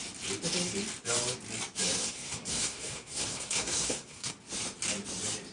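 Short rustling, rubbing strokes, several a second, as a small object is picked at and worked in the hands.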